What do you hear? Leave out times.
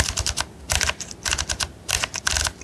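The mechanical dials, switches and levers of a Fujifilm X100T camera being worked by hand: an irregular run of small, crisp clicks in quick clusters.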